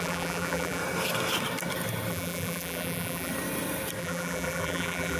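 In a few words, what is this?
rustling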